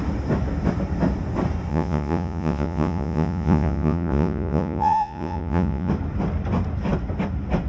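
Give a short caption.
Steam locomotive pulling a train away from the platform: exhaust chuffs that quicken as it gathers speed, with the rumble of carriages rolling past growing underneath.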